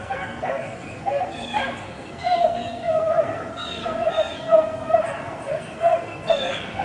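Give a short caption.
Rabbit hounds baying as they run a rabbit track.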